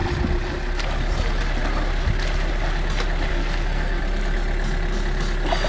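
MK2 Toyota Hilux engine idling steadily, its exhaust piped by hose into the water-filled truck bed so that the exhaust gas bubbles and splashes up through the water.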